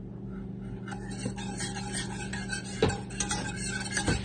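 Wire whisk stirring cream in a stainless steel saucepan, its wires scraping and clinking against the pan, starting about a second in, with a few sharper taps.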